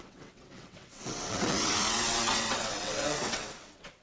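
Wooden chairs dragged and scraping on a wooden stage floor as two people sit down at desks. The sound is a continuous squealing scrape of about two and a half seconds, starting a little over a second in.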